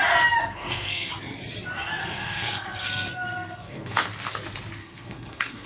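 Chickens clucking and a rooster crowing, with one drawn-out call in the middle. Scattered sharp clicks and knocks follow in the second half.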